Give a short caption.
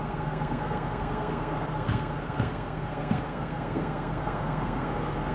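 New Holland TS6.130 tractor's diesel engine idling steadily with a constant whine, warming up before an oil change.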